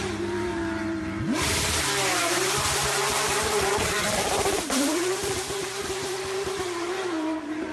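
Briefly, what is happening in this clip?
Race car engines running on a road.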